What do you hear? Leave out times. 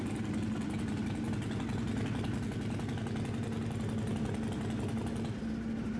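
Three motorcycles idling together at a steady loud level: an Indian FTR 1200 V-twin on a Toce low-mount full exhaust, a Harley-Davidson Roadster V-twin on Vance and Hines shorty pipes, and a Honda Hornet 600 inline-four on unbaffled slip-ons.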